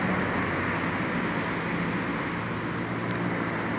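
Steady road traffic noise: an even hiss of passing vehicles with a low engine hum underneath.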